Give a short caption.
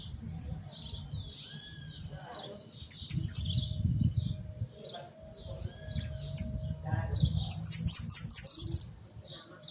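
Saffron finch singing.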